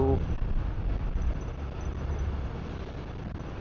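Motorcycle riding along a road: a steady low engine drone with road and wind noise, loudest in the first half second and then a little fainter.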